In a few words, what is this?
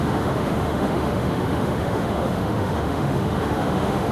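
car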